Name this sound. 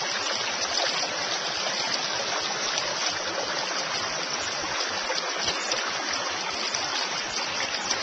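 creek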